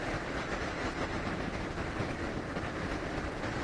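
Steady rush of wind over the microphone of a motorcycle riding at highway speed, with the engine and tyre noise running underneath.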